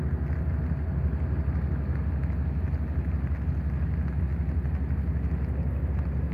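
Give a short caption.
Steady rain falling, with a low, steady engine drone underneath from a tugboat out on the river towing a log boom.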